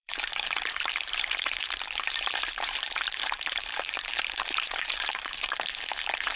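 Dense, steady crackling made of many small sharp pops and clicks, starting suddenly after a brief moment of silence.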